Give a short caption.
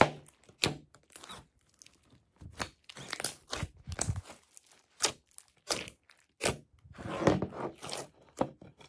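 Glossy slime mixed with foam beads and glitter being kneaded, folded and stretched by hand, giving an irregular run of sticky pops, crackles and crunches as air pockets burst and the beads are crushed.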